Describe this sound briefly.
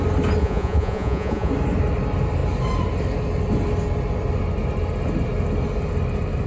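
Freight train rolling slowly past at close range: a steady low rumble of steel wheels on the rails, with a steady whine, and a couple of sharp clicks as wheels cross a rail joint.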